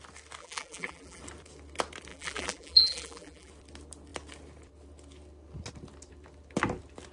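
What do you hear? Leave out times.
Blocks of gym chalk coated in pink cornstarch paste and glitter being snapped and crushed by hand: irregular crisp cracks and crumbling, with a few louder snaps.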